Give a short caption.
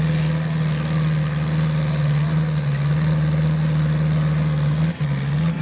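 LS farm tractor's diesel engine running hard under heavy load while pulling a weight sled, a steady loud drone.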